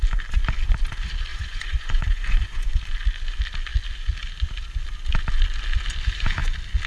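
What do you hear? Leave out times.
Rigid vintage Peugeot Hurricane mountain bike ridden fast down a dirt singletrack: knobby Michelin Wildgrippers tyres crunching over loose gravel and dirt, with frequent knocks and rattles from the unsuspended bike over bumps and a constant low rumble.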